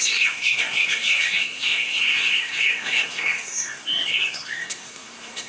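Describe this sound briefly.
Small birds chirping: a few scattered chirps.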